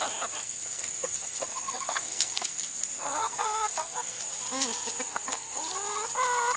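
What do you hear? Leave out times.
Backyard chickens clucking in short, bending calls.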